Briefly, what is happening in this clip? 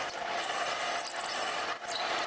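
Microlux 7x14 mini lathe running under load with its gear-train rattle while a drill in the tailstock chuck cuts into spinning aluminium bar stock, peck-drilling a hole.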